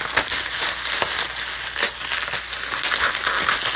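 Plastic bubble wrap crinkling as it is cut with scissors and pulled apart by hand, with about five sharp clicks, roughly one a second.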